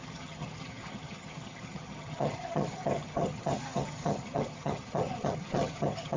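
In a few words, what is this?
knocking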